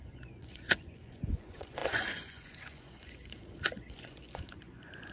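Handling noise from a spinning rod and reel: scattered sharp clicks, one about half a second in and another about three and a half seconds in, a brief rustle between them, and a short run of light fast ticks near the end.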